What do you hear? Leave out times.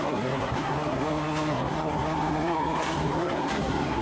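Interior running sound of a Seibu new 101 series resistance-control electric train: a steady whine from the DC traction motors and gearing over the rumble of the wheels, with a few sharp clicks as the wheels cross rail joints.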